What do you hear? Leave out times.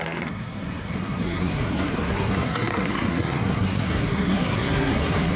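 Steady city traffic of cars and motorcycles passing on a wet road: tyres hissing and engines humming.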